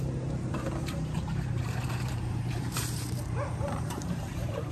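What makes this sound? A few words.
water splash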